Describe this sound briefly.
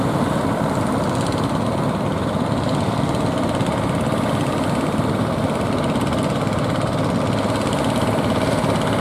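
Inboard engines of a motorized outrigger fishing boat running steadily under way.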